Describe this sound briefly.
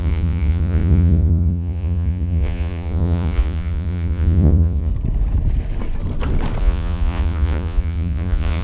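Wind buffeting the camera's microphone during a mountain-bike ride, with a steady rumble and many small knocks and rattles from the bike on a rough trail.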